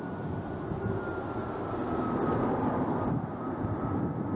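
Airbus A330-243's twin Rolls-Royce Trent 700 turbofans on final approach: a steady jet rumble with a thin high whine that slowly drops in pitch, growing a little louder as the airliner comes closer.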